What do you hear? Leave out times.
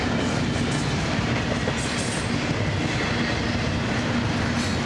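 Double-stack intermodal container cars of a freight train rolling steadily past: the loud, even noise of steel wheels on rail, with a steady low hum underneath.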